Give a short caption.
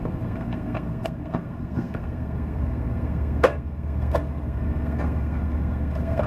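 A screwdriver and a plastic electrical-box cover clicking and knocking as the cover is unscrewed and lifted off a go-kart frame.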